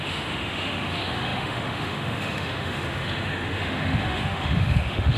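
Outdoor garden ambience with scattered short bird chirps, and wind buffeting the microphone from about two-thirds of the way through.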